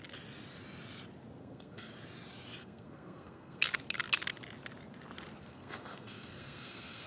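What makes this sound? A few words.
spray can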